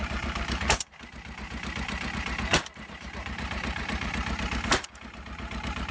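Three shotgun shots about two seconds apart, over the steady pulsing run of a boat motor. The overall sound drops briefly after each shot.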